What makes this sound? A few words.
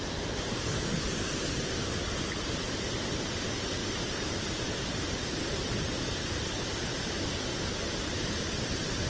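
waterfall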